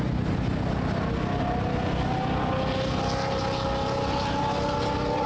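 A vehicle engine running steadily and loudly, with a few steady higher tones joining about halfway through.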